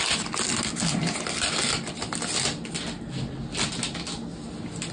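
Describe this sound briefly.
Foil wrapper of a Pokémon booster pack being torn open and crinkled by hand.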